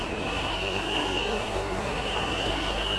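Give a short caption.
Suzuki Raider 150 Fi single-cylinder motorcycle engine running steadily while riding.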